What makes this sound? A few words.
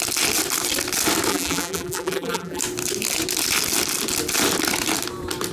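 foil wrapper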